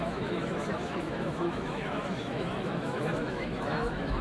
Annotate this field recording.
vernissagepublikum am buffet - emaf festival 2008, project: social ambiences/ listen to the people - in & outdoor nearfield recordings